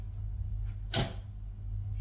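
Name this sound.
dartboard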